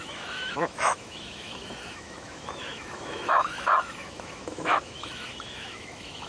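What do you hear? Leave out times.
Egyptian geese and their goslings calling close by.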